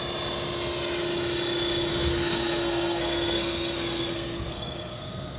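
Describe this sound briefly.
Radio-controlled MD500 scale helicopter in flight.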